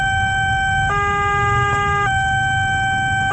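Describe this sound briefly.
Railway level-crossing warning alarm sounding from the horn loudspeaker on the crossing signal pole.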